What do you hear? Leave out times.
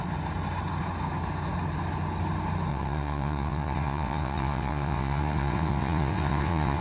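LiuGong crawler bulldozer's diesel engine running steadily under load as it pushes soil with its blade.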